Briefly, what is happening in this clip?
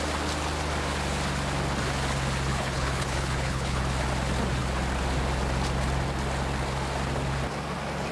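A boat's outboard motor running steadily, its pitch shifting slightly a few times as the throttle changes, with a constant rush of wind and water.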